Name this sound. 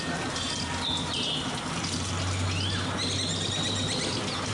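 bird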